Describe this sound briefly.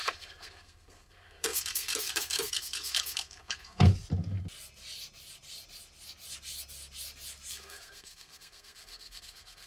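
Yellow abrasive pad rubbed quickly back and forth along the steel spike of a WW2 British No. 4 spike bayonet, in dense repeated strokes.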